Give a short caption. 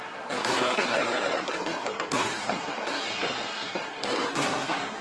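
Fireworks display.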